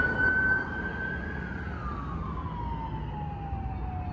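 Emergency vehicle siren sounding a slow wail: the tone holds high, then glides steadily down over about three seconds. Traffic noise runs underneath and is loudest in the first second.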